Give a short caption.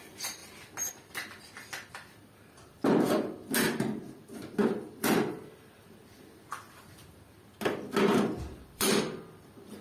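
Plastic modular circuit breakers and relays being set onto a metal DIN rail and pushed together.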